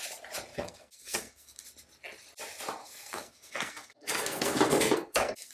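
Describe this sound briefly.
Cloth rustling in irregular bursts as a head scarf is pulled and tied over the hair.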